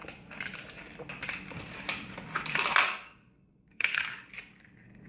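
Stiff clear plastic toy packaging crackling and crinkling as it is squeezed and pulled apart by hand to free the figure inside, with a short pause about three seconds in.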